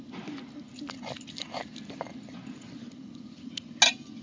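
Stone roller being worked back and forth on a ridged stone grinding slab, crushing a wet paste of onion, garlic, ginger and tomato: a steady low grinding rumble with many irregular wet scrapes and clicks. One sharp knock about four seconds in.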